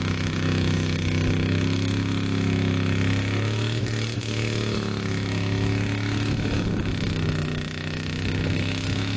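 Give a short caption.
Pickup truck engine held at high revs as the truck churns through deep mud with its wheels spinning.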